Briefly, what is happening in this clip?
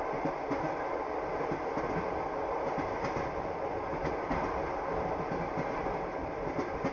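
A train running across a steel truss bridge, heard from inside the carriage: a steady, loud rumble with wheels clattering over the rails in quick, irregular clicks throughout.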